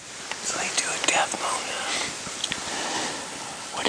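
A man whispering, hushed and breathy, with no full voice.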